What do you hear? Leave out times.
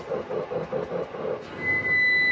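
Mechanical cough assist machine pushing and pulling air through the tracheostomy tubing in its inhale–exhale cycle.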